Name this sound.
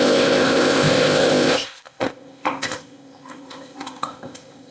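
jigsaw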